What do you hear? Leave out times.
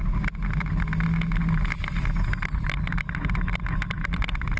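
Flat-nose school bus engine running hard and steady under racing load, heard from inside the cab, mixed with a constant noisy rumble of the bus at speed.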